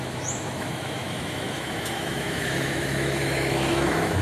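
Outdoor traffic noise with a motor vehicle engine running close by; its hum grows louder to a peak just before the end, then drops to a lower pitch.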